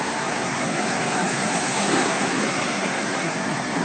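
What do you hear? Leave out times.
Ocean surf washing over rocks in a tide pool, white water rushing and draining between them.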